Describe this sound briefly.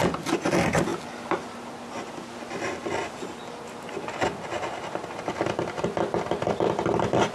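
Hand carving blade cutting and scraping out the hollow of a wooden ladle's bowl, lifting curled shavings. Runs of quick, short scraping strokes come with brief pauses between them.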